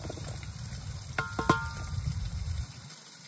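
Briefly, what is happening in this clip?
Knife slicing an onion on a plastic cutting board.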